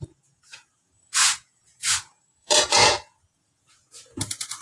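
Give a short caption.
Kitchen clatter at a stove: a few knocks of a steel karahi and utensils.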